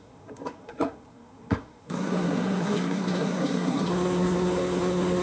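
Nespresso capsule coffee machine: light clicks as it is handled and started, a sharp click a little after one and a half seconds in, then its pump runs with a loud steady buzzing hum as coffee pours into the cup. The hum shifts slightly in pitch about four seconds in.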